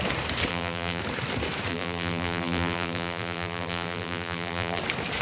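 Many small slaps and rattles over a steady rushing noise: a pile of freshly landed small tuna flapping on a plastic tarp on a fishing boat's deck.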